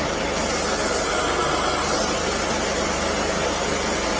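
High-pressure drain jetter running steadily, its engine-driven pump forcing water through the jetting hose with a constant hiss over a low engine hum.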